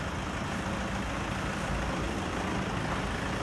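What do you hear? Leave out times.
Jet engines of an Airbus A320-216 airliner (CFM56-5B turbofans) passing overhead.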